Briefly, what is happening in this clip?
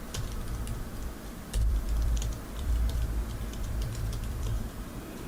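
Typing on a computer keyboard: irregular, light key clicks over a low background rumble.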